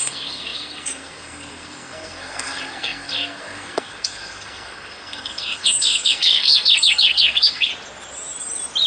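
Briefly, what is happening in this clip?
European robin singing.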